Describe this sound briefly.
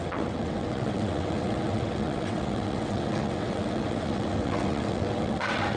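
A vehicle engine idling steadily.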